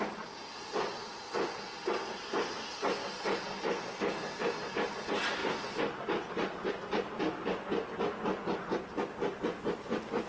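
Exhaust beats of GWR 4575 class prairie tank locomotive 5541 working hard as it gets away, the chuffs quickening from about two a second to four or five a second. A hiss of steam runs under the beats and eases about halfway through.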